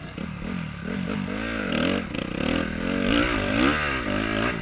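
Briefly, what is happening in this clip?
Dirt bike engine ridden over rough ground, revving up and dropping back again and again as the throttle is worked, with several sharp knocks and clatter from the bike over the bumps.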